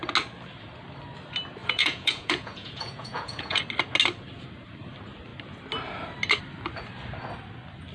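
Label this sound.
metal tools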